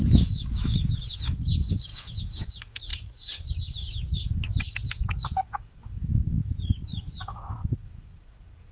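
Two hens fighting, with rapid high-pitched chirping calls and clucks over a low rumble. The chirping stops about five and a half seconds in, and a few short calls follow near the end.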